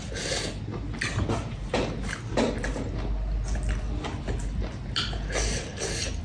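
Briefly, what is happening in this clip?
Close-up mouth sounds of a person eating dhido and curry by hand: chewing and wet lip smacks with many short clicks, and a couple of brief hissing breaths.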